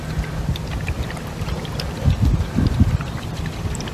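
Low wind rumble on the microphone, with a few faint ticks and a short run of low bumps a couple of seconds in.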